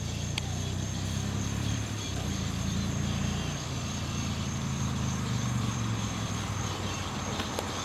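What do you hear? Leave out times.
The V-twin engine of a 1999 Honda Shadow Aero 1100 running through its modified stock exhaust pipe, baffles removed and hole-saw modded, as the bike approaches from a distance.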